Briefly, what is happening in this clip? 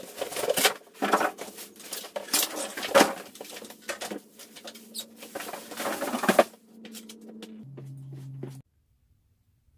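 A cardboard box and styrofoam packing blocks being handled: irregular scraping, rustling and squeaking of foam against cardboard.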